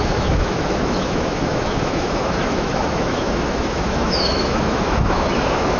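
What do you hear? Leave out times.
Steady outdoor noise of wind over open water.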